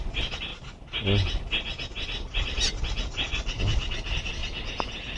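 Outdoor wildlife sounds: a dense, high, pulsing chirr that never stops, and a low animal call repeating about every two and a half seconds, heard twice.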